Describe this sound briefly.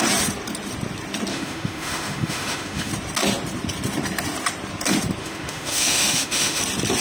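Packing being pulled from a fan's cardboard box: polystyrene foam blocks scraping and knocking against the cardboard, with plastic wrap rustling. There are irregular sharp knocks between stretches of rustling.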